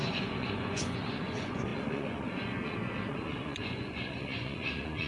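Steady low room hum with faint, short scratches of a pen drawing a line on paper pattern, and one light tick near the end.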